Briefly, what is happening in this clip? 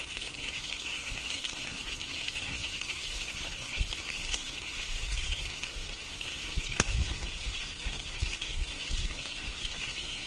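Fish frying in hot fat, a steady sizzling hiss with a few sharp crackles along the way.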